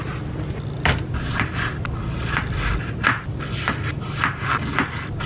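Kitchen knife slicing strawberries on a plastic cutting board: a sharp tap each time the blade hits the board, about two a second, starting about a second in.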